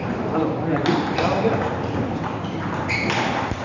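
Table tennis rally: the ball clicking off the bats and the table in quick sharp hits, over voices in the hall.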